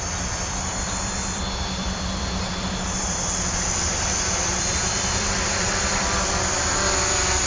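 Small electric quadcopter's motors and propellers running in flight: a steady buzzing drone with a faint whine that grows a little louder about two and a half seconds in.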